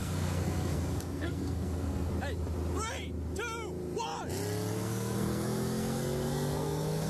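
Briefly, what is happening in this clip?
A 2022 Dodge Challenger SRT Hellcat's supercharged 6.2-litre HEMI V8 heard from inside the cabin, pulling hard under full throttle.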